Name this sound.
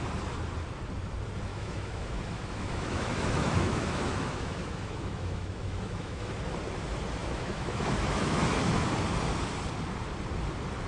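rain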